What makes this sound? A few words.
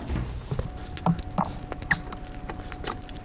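crab shell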